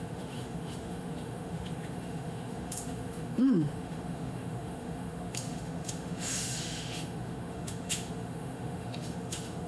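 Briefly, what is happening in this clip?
Close-up eating sounds of boiled crawfish and shrimp: wet sucking and slurping at the shells, with small clicks and lip smacks.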